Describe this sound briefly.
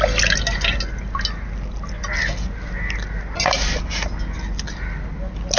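Water splashing and dripping in a stainless steel pot as crabs are rinsed by hand.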